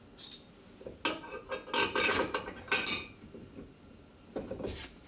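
Loose mounting bolts and hardware clinking and rattling as they are handled, in a burst of metal clatter between about a half and two and a half seconds in, with a few lighter clicks near the end.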